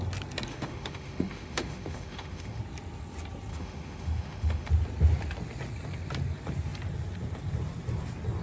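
Light, scattered taps and clicks of puppies' paws on wooden deck boards over a continuous low rumble that swells about four and a half seconds in.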